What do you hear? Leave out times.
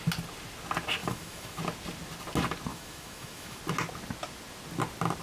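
Irregular light clicks and taps of a plastic Diamond Select Winston Zeddemore action figure being handled and its feet set down on a tabletop while it is posed to stand. There are about eight taps.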